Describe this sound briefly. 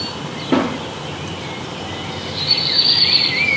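Songbirds singing.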